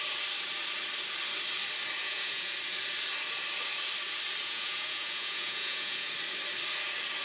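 Oxy-fuel torch flame hissing steadily at an even level while it heats a steel shift linkage rod toward red hot.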